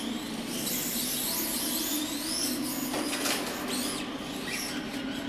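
Radio-controlled car driving on smooth concrete: a high whine that rises and falls as it speeds up and slows through the cones, over a steady low hum. A single sharp click about three seconds in.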